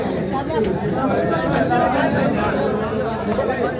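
Crowd of men's voices talking and calling over one another, a steady babble with no single clear voice.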